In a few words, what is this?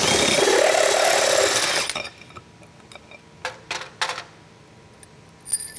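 power drill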